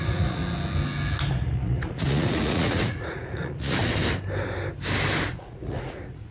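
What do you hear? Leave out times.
Three puffs of breath blown onto a freshly soldered wire joint on a 9 V battery terminal.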